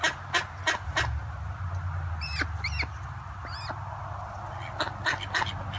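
Ducks quacking: a quick run of about six quacks, roughly three a second, then a few high, sliding chirps, and three more quacks near the end. A steady low hum runs underneath.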